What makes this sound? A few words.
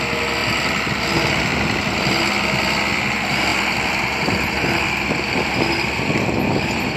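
tractor engine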